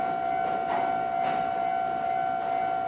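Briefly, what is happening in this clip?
A Kintetsu electric commuter train moving slowly along the platform, under a steady, unbroken high-pitched tone with overtones.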